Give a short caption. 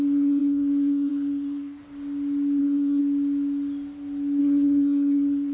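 An 8-inch Alchemy crystal singing bowl tuned to C# is played with a wand circled around its rim, giving one steady low hum with a faint overtone an octave above.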